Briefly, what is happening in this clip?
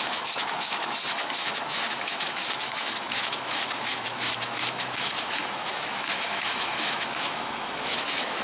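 Socket ratchet clicking in a fast, uneven run as its handle is swung back and forth, undoing an ignition coil hold-down bolt.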